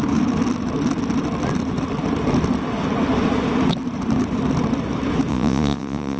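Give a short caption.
Wind rushing over an action camera's microphone on a road bike descending at speed, mixed with tyre noise on the asphalt: a loud, steady rush, with two sharp clicks late on.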